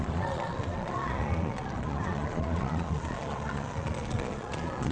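Spectators' voices chattering and calling out over one another, indistinct and overlapping, over a steady low rumble.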